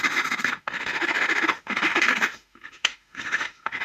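Flat hand file rasping over a plastic-welded tab on a plastic car grille, trimming back the welded-on scrap plastic: about five strokes, each a little under a second, with short pauses between and a light click about three seconds in.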